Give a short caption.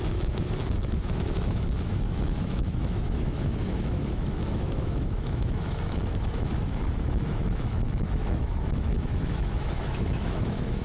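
Motorcycle engine running steadily under way, with heavy wind rush on the microphone and the hum of surrounding traffic.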